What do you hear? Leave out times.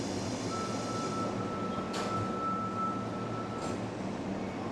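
Train and platform screen doors closing over the steady hum of a standing electric subway train.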